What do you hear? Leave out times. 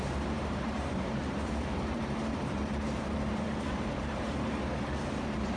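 An MTR Kwun Tong line electric train moving out along the platform.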